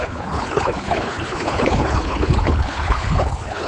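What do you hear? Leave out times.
Wind buffeting the microphone in uneven low gusts, with small waves lapping at a sandy lake shore.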